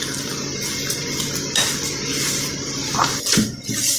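Hands kneading raw beef chapli kabab mince with chopped tomatoes in a glass bowl, with a sharp click against the glass about two seconds in and a few softer knocks near the end.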